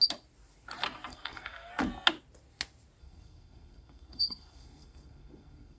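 Motorized front panel of a Carrozzeria FH-P606 car head unit moving into place: faint clicks just after the start, a short mechanical whir with clicks from about one to two and a half seconds in, and a single click at about four and a half seconds.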